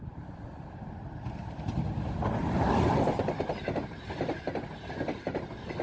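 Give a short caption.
EP20 electric locomotive hauling the Nevsky Express passenger train past.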